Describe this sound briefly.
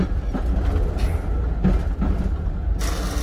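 A train running along the track, heard from the driving cab.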